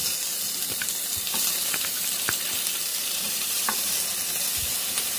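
Abalone frying in melted butter in a nonstick pan: a steady sizzling hiss with a few faint ticks.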